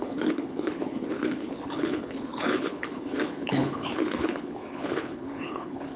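A person chewing crunchy baked cheese crisps close to the microphone. It is a run of crisp crunches, dense at first and then about two a second.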